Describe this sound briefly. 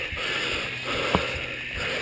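Mountain bike rolling slowly over a loose dirt trail: tyres crunching on dirt and gravel, with many sharp clicks and rattles from the bike.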